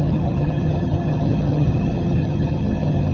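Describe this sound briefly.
Small homemade forge running, a steady low rumble that holds without change while a Damascus blade heats in the fire for hardening.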